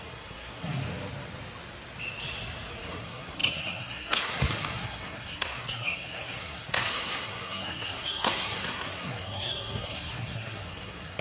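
Men's doubles badminton rally in a sports hall: several sharp cracks of rackets hitting the shuttlecock, a second or few apart. Between them come many short high squeaks of court shoes on the floor and low footwork thuds.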